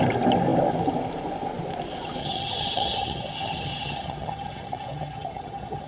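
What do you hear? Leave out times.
A scuba diver breathing through a regulator underwater.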